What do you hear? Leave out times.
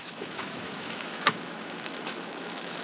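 Burning brush crackling over a steady hiss.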